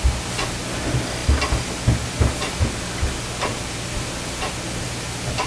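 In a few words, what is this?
clock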